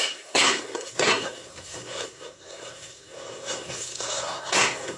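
Handling knocks and bumps as an object is carried and put down: three sharp knocks about half a second apart at the start, quieter rustling, then one louder knock near the end.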